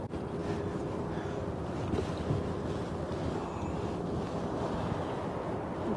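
Steady wind noise and water around a small aluminium fishing boat on a lake, with a faint steady hum in the first half and a few light ticks.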